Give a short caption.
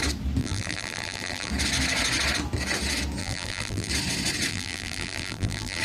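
Pencil scratching on paper in quick strokes, drawing lines.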